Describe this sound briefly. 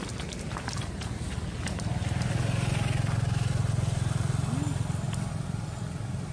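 A motor vehicle passing.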